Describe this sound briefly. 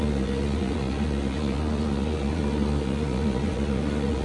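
New Holland T5060 tractor's diesel engine running steadily under load, heard from inside the cab, with a constant drone and tones while it pulls and drives a New Holland BR7060 round baler picking up hay.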